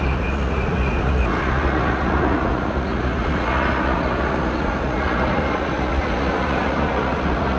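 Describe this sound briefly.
Steady, loud noise of road traffic and construction-site machinery.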